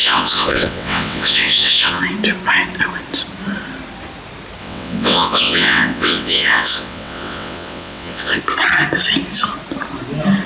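A teenage boy whispering to the camera in short phrases, with two brief pauses.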